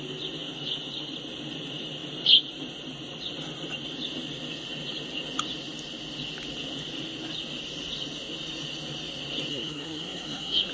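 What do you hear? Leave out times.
Empty Norfolk Southern coal hopper cars rolling past: a steady rumble of wheels on the rails, with short high wheel squeals recurring.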